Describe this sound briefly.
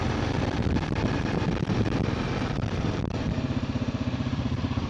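Motorcycle engine running at steady road speed while riding, under a dense rushing hiss.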